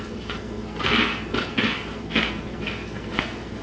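Close-up chewing of dry sweetened corn-puff cereal with marshmallows, a run of irregular soft crunches, two or three a second.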